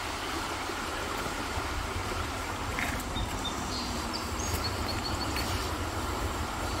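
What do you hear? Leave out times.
Steady outdoor ambience beside a shallow woodland creek: a low rumble under a soft hiss.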